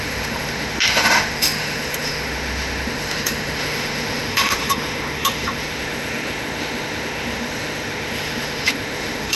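Light metallic clinks and taps of small metal utensils against a miniature metal kadai: a short cluster about half a second in, a few around the middle, and two more near the end, over a faint steady hum.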